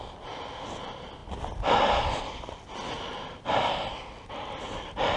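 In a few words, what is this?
moose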